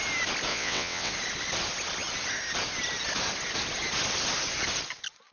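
Angle grinder with a cut-off disc cutting through rusted double-skin steel wing panel. It gives a steady, high grinding noise that cuts off about four and a half seconds in.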